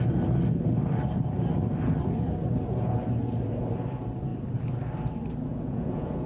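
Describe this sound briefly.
H3 rocket's launch roar: a heavy, steady low rumble with scattered crackles.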